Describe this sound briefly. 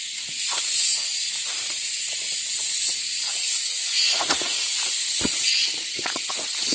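Steady high-pitched outdoor hiss, with scattered light clicks and knocks and a few short chirp-like calls.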